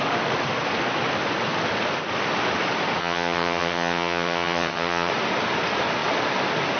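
Steady rush of a fast-flowing, muddy river churning over rocks and small rapids.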